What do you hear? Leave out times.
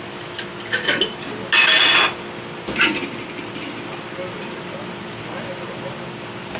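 Kitchen utensils and containers being handled: scattered knocks and clinks.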